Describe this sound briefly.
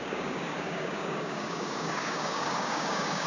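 Rushing water of a fast jungle stream and its small cascades, a steady loud hiss that grows slightly louder.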